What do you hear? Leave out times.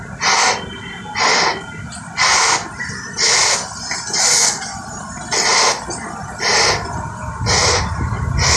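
A latex balloon being blown up by mouth.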